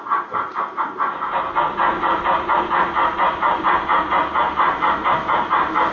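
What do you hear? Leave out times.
Chuffing sound of an H0-scale model steam tank locomotive.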